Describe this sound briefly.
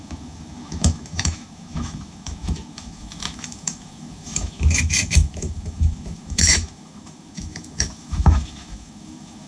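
Steel gearbox parts worked by hand with circlip pliers: scattered clicks and knocks of metal on metal as a circlip is worked on the gear shaft, with a handful of louder clanks.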